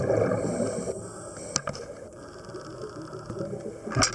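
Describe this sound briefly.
A scuba diver breathing through a regulator underwater: about five slow breaths, each a bubbly exhalation paired with a short hiss of inhalation, with scattered small clicks between them.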